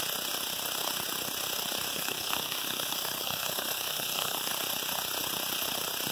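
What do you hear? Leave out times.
Cordless impact wrench hammering on a truck wheel's lug nuts in several runs.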